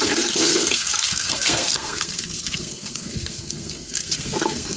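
Whole spices and bay leaves sizzling and crackling in hot groundnut oil in an aluminium pot, frying to release their flavour, with a metal ladle stirring them.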